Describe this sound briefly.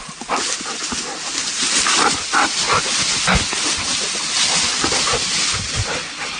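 Two dogs play-fighting in tall grass.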